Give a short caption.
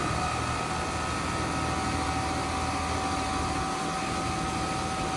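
Heat pump outdoor unit short cycling.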